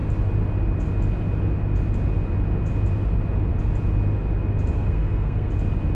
Stadt-Mitte, Düsseldorf, Deutschland - Düsseldorf, Schauspielhaus, big stage, audience space
Inside the theatre on the big stage of the house recording the ambience in the audience space. The sound of the room ventilation with regular click sounds from an alarm system. In the background sounds from a rehearsal in the foyer of the house and some doors being closed on the stage.
This recording is part of the intermedia sound art exhibition project - sonic states
soundmap nrw -topographic field recordings, social ambiences and art places
Düsseldorf, Germany, 15 December 2012